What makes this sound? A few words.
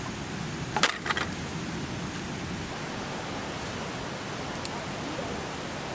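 branches breaking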